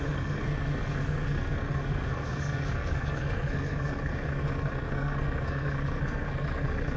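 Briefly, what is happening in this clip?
Mercedes-Benz Citaro city bus standing at a stop with its engine idling, a steady low hum.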